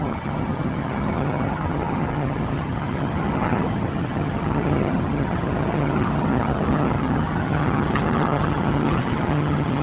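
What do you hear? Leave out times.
Steady jet rumble of large military transport aircraft passing overhead in formation, growing slightly louder as they come nearer.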